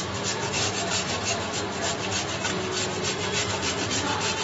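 Fresh ginger being grated on a metal hand grater: a steady run of quick, evenly spaced rasping scrapes, several strokes a second.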